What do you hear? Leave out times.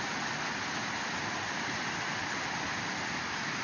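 River rapids rushing over rocks: a loud, steady, even roar of whitewater.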